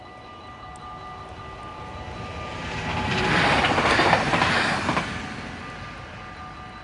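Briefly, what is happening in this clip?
Passenger train passing over a level crossing.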